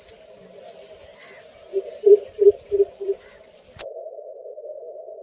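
Southern coucal giving its deep booming call: a run of five low hoots, 'coop-coop-coop', over about a second and a half, loudest in the middle, over a steady faint high hiss. The sound cuts off abruptly with a click about three and a half seconds in.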